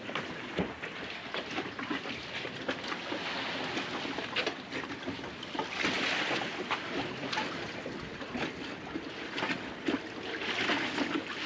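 Wind gusting over the microphone on an open boat deck, with water moving against the hulls and scattered light knocks and clicks. The wind swells in gusts about halfway through and again near the end.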